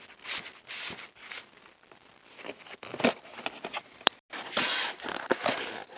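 Plastic wrappers of individually wrapped sanitary pads and panty liners crinkling and rustling as they are handled, with several sharp clicks and taps.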